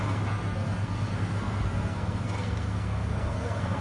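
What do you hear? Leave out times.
Crawler excavator's diesel engine running steadily.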